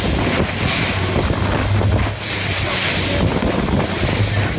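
Strong wind buffeting the microphone on a small motorboat in open water, over the steady low hum of the boat's engine and water splashing against the hull.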